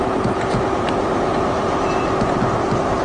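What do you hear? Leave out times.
Diesel locomotive running steadily.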